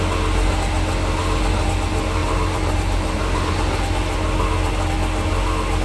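Bilge oily water separator's electric pump motors running under test, a steady, unchanging mechanical hum.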